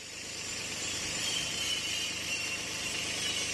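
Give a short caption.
Kubota B1400 tractor's small two-cylinder diesel engine running steadily at the exhaust.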